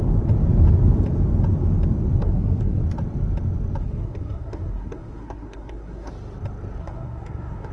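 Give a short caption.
Car cabin road and engine rumble: it fades as the car slows for a right turn.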